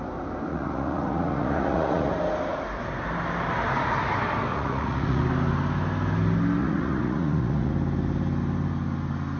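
A motor vehicle driving past, its engine sound swelling and then fading away, with a drop in pitch about seven and a half seconds in.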